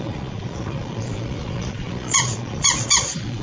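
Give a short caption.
French bulldog puppy whimpering in short, high squeaks.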